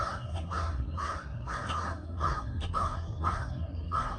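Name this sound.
crow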